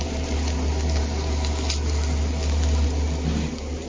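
Batter-coated green chillies frying in oil in a non-stick pan: a steady sizzle with a few faint pops over a steady low hum.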